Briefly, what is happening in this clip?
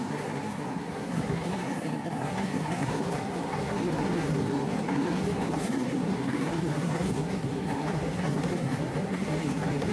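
Indian Railways WAG-7 electric locomotive sounding its horn in two long blasts as it approaches at high speed.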